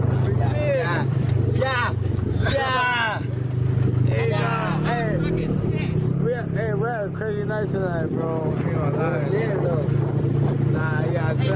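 Engine of an off-road side-by-side UTV running steadily as it drives, its pitch rising a little now and then, with riders' voices shouting over it.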